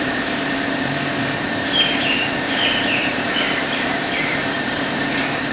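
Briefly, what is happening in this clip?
Steady outdoor background noise with a constant hum and a distant road-traffic rumble.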